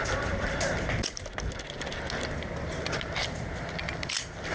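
Airsoft gunfire at close range: two sharp cracks about three seconds apart, with a few fainter ticks between them.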